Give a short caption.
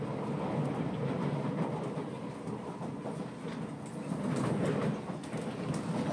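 C751B electric train with Fuji Electric IGBT-VVVF traction heard from inside a car running at speed: a steady rumble of wheels on track with a thin steady tone.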